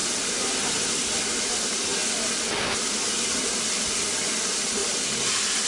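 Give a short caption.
Peppercorn A1 Pacific steam locomotive standing at rest, hissing steam steadily.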